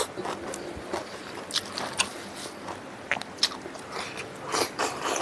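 Close-miked eating: a person chewing a hand-fed mouthful of rice and smoked pork, with irregular short wet clicks. It is loudest just at the start as the food goes into the mouth.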